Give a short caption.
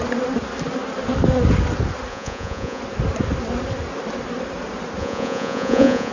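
Honeybees buzzing in a steady hum around an open Langstroth hive, with a few low thumps.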